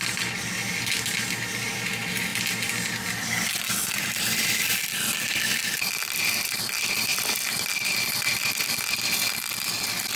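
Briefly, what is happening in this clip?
Portable EDM machine's electrode spark-eroding a broken steel tap under flowing coolant water: a dense, rapid crackling with a steady high whine.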